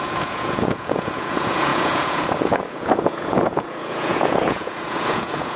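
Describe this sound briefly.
A small motorbike's engine running steadily at riding speed, with wind on the microphone. Occasional short knocks sound over the hum.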